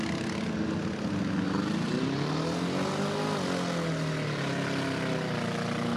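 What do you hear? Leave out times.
ATV engines at a mud bog, an Argo 8x8 amphibious ATV and quad ATVs, revving up and dropping back again and again as they drive through mud and muddy water.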